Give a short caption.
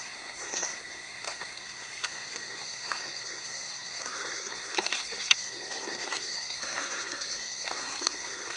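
Crickets and other night insects trill steadily at several pitches.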